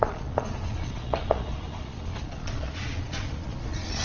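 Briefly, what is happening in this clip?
Marker pen writing on a whiteboard: a quick series of short taps and squeaks as the strokes of a word go down.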